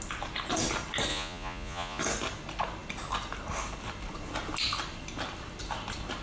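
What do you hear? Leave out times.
Wet chewing and slurping of wide starch noodles (la pi) in chili oil, close to the microphone: a string of short smacks and sucking clicks.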